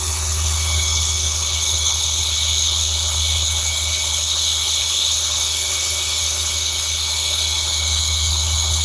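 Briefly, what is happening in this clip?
Rupes LHR12E dual-action polisher running continuously, working a small yellow foam pad on a 3D-printed 80 mm backing plate over a car's paintwork. It gives a steady low hum under a higher motor whine and hiss.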